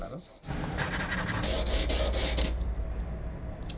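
Chip carving knife blade sliding on wet 800-grit sandpaper backed by a glass tile: a faint, steady scraping rub that starts about half a second in and fades near the end.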